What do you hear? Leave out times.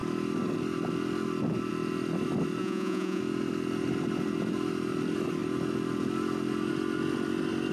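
Dirt bike engine running under way on a gravel road, heard close up from the rider's position.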